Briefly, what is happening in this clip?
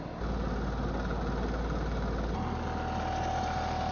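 Engine-driven firewood processing machine running steadily with a steady whine.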